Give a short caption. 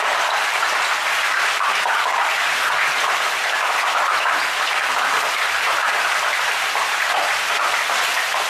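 Sliced onions deep-frying in a pan of overheated oil.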